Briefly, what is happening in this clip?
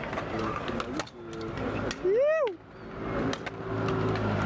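Stunt scooter wheels rolling on a concrete skatepark bowl, with sharp clacks and knocks from the decks and wheels hitting the concrete and coping.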